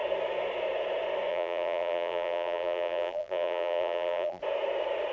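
Steady static hiss from an FM amateur radio receiver on the ISS voice repeater downlink between transmissions, cut off above the voice band, with two brief dropouts a little past the middle.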